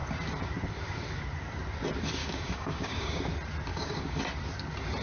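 A few sharp clicks and taps of small metal parts as a nut and washer are worked onto a switch on a military vehicle's steel switch panel by hand, over a steady low background rumble.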